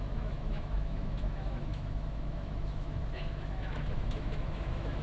La Roqueta, Valencia, Valencia, España - Metro Valencia